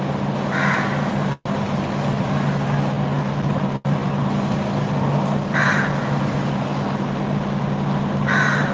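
A bird gives three short, harsh calls a few seconds apart over a steady low hum. The sound drops out twice very briefly.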